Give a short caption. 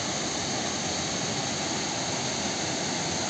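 Steady, unbroken rush of a waterfall's falling water.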